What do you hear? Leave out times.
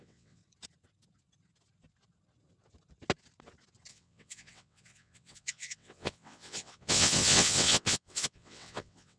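Irregular small clicks, taps and knocks of hand tools and chainsaw parts being handled on a metal workbench while the hex-socket bolts of a chainsaw's handle and starter housing are unscrewed.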